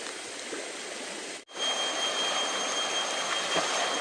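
Shallow river running over stones, the flow a steady rush. It drops out briefly about one and a half seconds in, then comes back louder, with a steady thin high-pitched whine over it.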